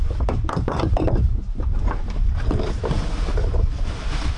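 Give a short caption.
Low, steady rumble of wind on the microphone, with bouts of rustling and scraping of clothing and gear against rock as a person moves about.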